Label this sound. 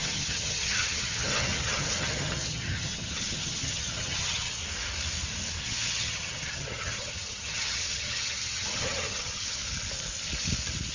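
simmering sauce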